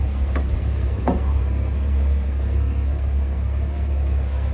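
Boat's outboard motor idling, a steady low hum, with a couple of brief clicks about half a second and just over a second in.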